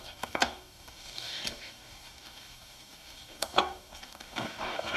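Metal parts clinking and knocking inside a Ford E4OD automatic transmission case as they are worked loose by hand: a few separate strikes, some ringing briefly, the loudest at the start and again a little before four seconds in, with a quick flurry of smaller knocks near the end.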